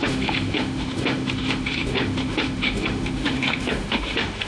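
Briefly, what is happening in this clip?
Close-miked chewing of a mouthful of rice and spicy fatty beef.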